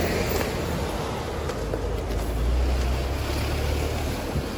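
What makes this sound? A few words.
wind noise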